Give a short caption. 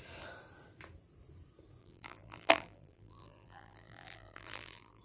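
Steady high insect chirring in the background.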